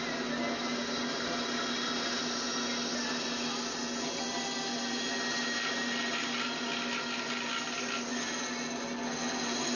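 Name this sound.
bandsaw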